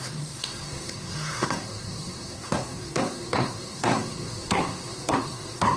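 Metal casting mold knocked against a concrete floor, about nine sharp knocks coming faster toward the end, some with a brief metallic ring, to free a freshly cast lead diving weight. The lead has not yet cooled enough to drop out.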